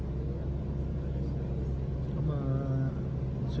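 Steady low rumble of a city bus's engine and road noise, heard from inside the moving bus. About two and a half seconds in, a man's voice holds one drawn-out sound for about a second.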